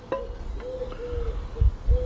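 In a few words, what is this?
frying pan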